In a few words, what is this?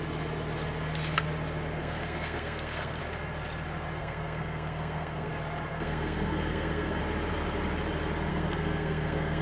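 engine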